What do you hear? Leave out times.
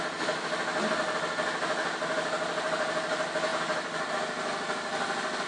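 Industrial machine running steadily, a continuous even hum with a steady mid-pitched tone.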